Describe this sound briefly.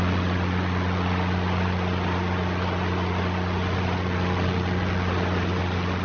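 Paramotor engine and propeller droning steadily in flight, with wind rushing over the microphone.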